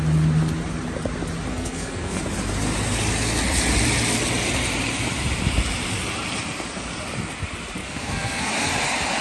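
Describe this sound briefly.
City street at night: a steady rumble of passing road traffic mixed with wind buffeting the phone's microphone.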